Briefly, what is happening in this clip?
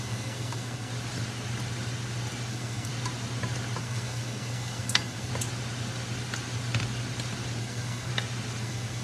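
Steady hum of a range-hood fan over a low sizzle of oxtail cooking in a metal pan, with a few sharp clicks as a wooden spoon strikes the pan while the meat is tossed.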